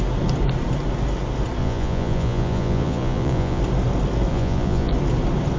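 Steady road and engine noise of a moving car, heard inside the cabin.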